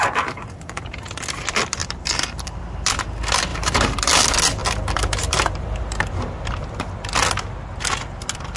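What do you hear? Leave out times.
Thin plastic transfer sheet of a vinyl decal crinkling and rustling as hands rub it down and peel it back off a van's painted side. The crackles and rustles come at an irregular pace, with a few longer rustles.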